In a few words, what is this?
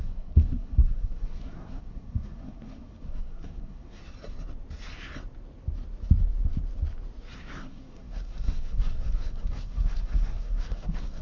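sieve and spatula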